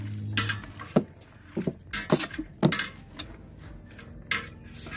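Metal skimmer knocking and scraping against a large stainless steel pot, a few irregular clinks and knocks while marinated chicken pieces are stirred. A low steady hum stops about a second in.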